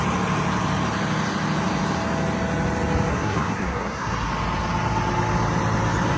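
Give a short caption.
Farm tractor engine running steadily.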